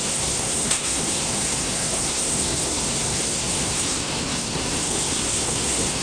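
Small forest cascades pouring into a rocky pool: a steady rush of falling water, with a faint click about half a second in.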